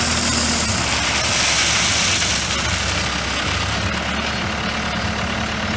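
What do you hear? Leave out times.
Diesel engine of heavy construction equipment running steadily, its pitch shifting a few times.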